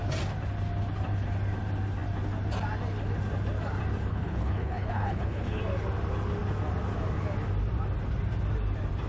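Motorised sugarcane juice crusher running with a steady low hum as cane is fed through its rollers. Voices come in briefly midway and near the end.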